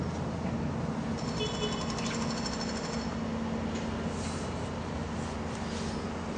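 Diesel multiple unit, an East Midlands Trains Class 158, idling at the platform with a steady low engine hum. A quick run of high beeps comes about one and a half seconds in.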